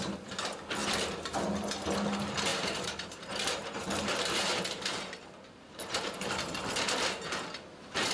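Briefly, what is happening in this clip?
Caterpillar 320C hydraulic excavator digging into a rocky slope: the toothed bucket scrapes and crunches through broken rock and gravel, with stones clattering, over the steady hum of the running engine.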